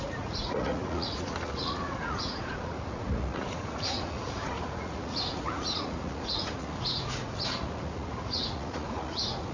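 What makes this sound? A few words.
bird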